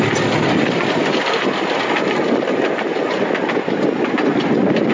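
Miniature railway carriages running along the track, heard from on board: a steady rolling rumble with irregular clicks as the wheels pass over the rail joints.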